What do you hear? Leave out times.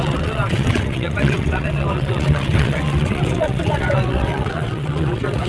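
Steady low rumble of a bus heard from inside the passenger cabin, with voices in the background.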